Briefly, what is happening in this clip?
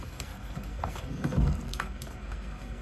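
Handling and leafing through a book: scattered soft taps and clicks.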